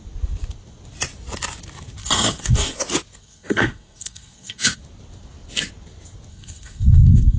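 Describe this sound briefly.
Clear purple glitter slime being squeezed, folded and stretched by hand: irregular sticky crackles, snaps and peeling sounds.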